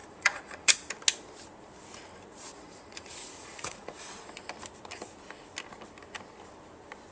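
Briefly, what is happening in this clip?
A hex key clicking and scraping in the screws as the barrel is tightened into the stock of an airsoft spring sniper rifle.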